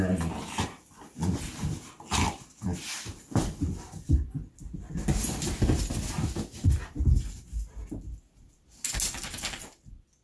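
Two Belgian Malinois play-fighting on a leather couch: a low growl at the start, then irregular scuffling, pawing and thumps on the upholstery with occasional growls, and a loud scramble about eight and a half seconds in.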